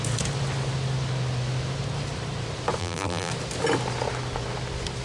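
A few faint, sharp metallic clicks and knocks of a wrench being fitted to and worked on a portable generator's oil drain plug, which is tight. A faint low hum underneath fades out about halfway.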